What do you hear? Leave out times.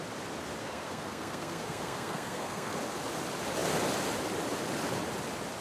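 Sea surf washing against the rocks in a steady rush.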